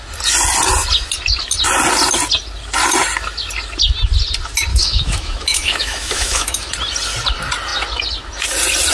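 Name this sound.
noodle slurping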